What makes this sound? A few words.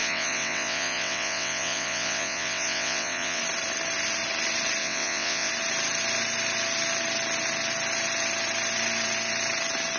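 vacuum engine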